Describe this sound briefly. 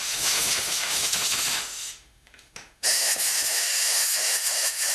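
Compressed-air blow gun blowing the chips out of a freshly tapped deep head-bolt hole in an aluminum engine block: a run of short spurts of air.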